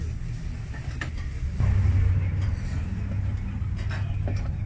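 A large knife scraping and tapping on a wooden chopping board as chopped barbacoa is scooped into a tortilla, with several short sharp clicks. Behind it are a steady sizzle and a low rumble that gets louder about two seconds in.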